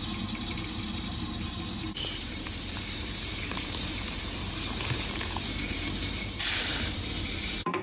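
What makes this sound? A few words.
simmering stew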